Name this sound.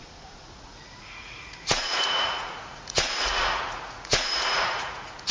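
revolver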